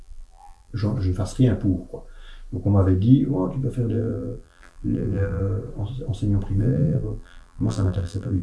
Court-St.-Étienne, Belgique - Papaloup
Interview of "Papaloup", a drawer for very young children (1-3 years). He explains why he began to draw and why he went to be baby keeper.